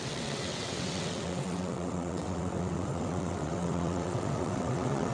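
Alsthom diesel-electric locomotive approaching, its engine drone growing steadily louder as it comes in.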